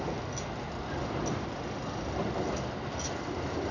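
A train running at speed, heard from inside the carriage as it crosses a steel truss bridge: a steady low rumble of wheels on rail, with a few faint high clicks at uneven intervals.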